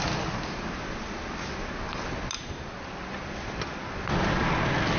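Sliced onions sizzling in hot coconut oil in a wok, a steady frying hiss. A single sharp tick comes about halfway through, and the sizzle grows louder near the end.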